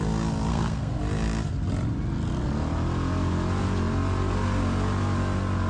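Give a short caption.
Can-Am ATV engine running steadily at about 5,000 rpm under load, heard from the rider's seat.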